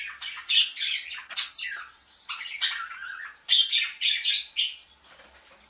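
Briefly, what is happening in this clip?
Budgerigars and a canary calling in a cage: a busy stream of short, rapid calls in bursts.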